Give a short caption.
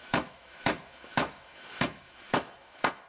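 Claw hammer driving nails into rough-sawn wooden floor planks.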